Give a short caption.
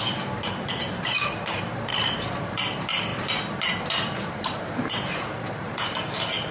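Metal spoons clinking and scraping against plates during a meal.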